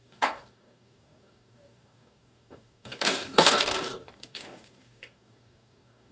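A pen holder full of pens and scissors knocked off a counter by a cat, clattering down onto a desk in a loud jumble of impacts about two and a half seconds in, with a brief metallic ring. A single sharp knock comes a little under half a second in, and a few small taps follow the crash.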